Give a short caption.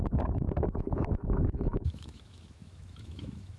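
Underwater sound of a feeding frenzy of piranhas (Pygocentrus cariba): a dense crackle of clicks and knocks as the fish tear at meat.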